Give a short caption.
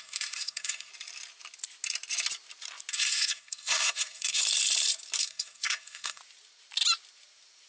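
Metal engine parts and fasteners being handled on a wooden workbench: irregular clinks and knocks, a pause.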